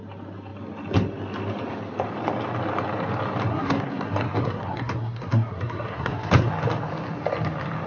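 Hornby Class 142 Pacer OO gauge model railbus running on its layout track on a test run after repair: a small electric motor whirring, with a low hum and scattered clicks and rattles from the wheels on the rails. The sound picks up about a second in, at a sharp click, and there is another loud click near the end.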